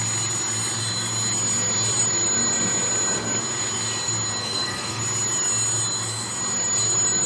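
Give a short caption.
Jean Tinguely's motorised kinetic sculptures running: metal wheels, belts and arms turning with squeals, a steady high-pitched whine and scattered clicks.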